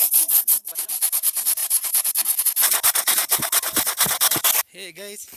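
A long knife blade sawing back and forth across a pine log in fast, even rasping strokes, several a second. A voice takes over near the end.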